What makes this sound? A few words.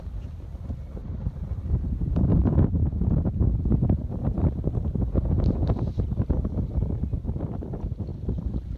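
wind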